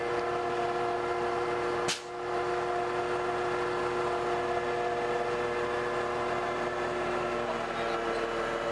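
Steady machine hum holding several even pitches throughout, with a single sharp click about one and a half seconds in.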